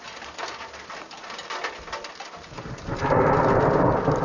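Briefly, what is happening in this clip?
Rain pattering on a truck camper shell.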